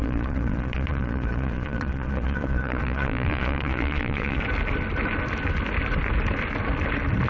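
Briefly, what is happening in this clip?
Wind and trail rumble on a mountain bike's action camera microphone while riding, with rattling clicks from the bike over rough ground.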